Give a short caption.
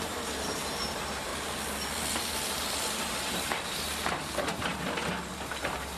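Zoomlion ZE210E hydraulic excavator's diesel engine running steadily with a low hum while it digs mud, with scattered knocks and clanks.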